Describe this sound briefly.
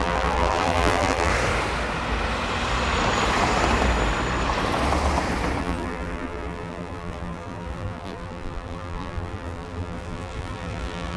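Street traffic: cars passing close by with a rush of tyre and engine noise over a steady low engine hum.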